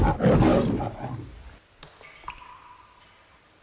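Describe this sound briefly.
The MGM logo's lion roar.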